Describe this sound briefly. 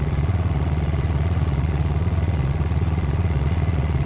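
An engine running steadily at an even speed.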